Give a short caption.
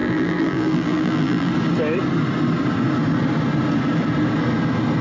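Hair dryer blowing air into a homemade oil burner, a steady whirring roar with the burner running.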